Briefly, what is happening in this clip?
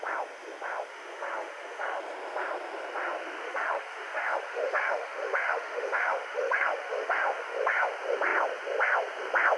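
Handheld fetal doppler's speaker giving a rhythmic pulse of about a hundred beats a minute over a steady hiss.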